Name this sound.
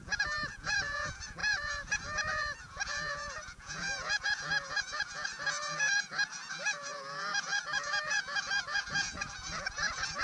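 goose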